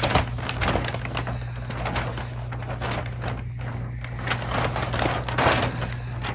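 Gift wrapping paper rustling and crinkling as a roll of it is handled, in irregular bursts, strongest about a second in and again around five to six seconds in.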